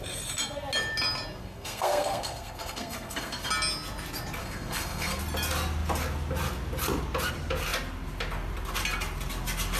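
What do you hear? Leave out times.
Steel hand tools and scooter front-suspension (shock absorber) parts clinking and scraping against each other.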